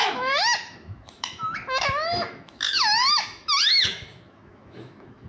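Indian ringneck parakeet calling: a quick run of high, squeaky chirps and chattering notes that sweep up and down in pitch, falling quiet about four seconds in.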